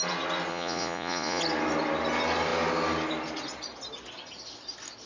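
Small cage birds chirping softly over a steady low mechanical hum, which fades out a little past halfway.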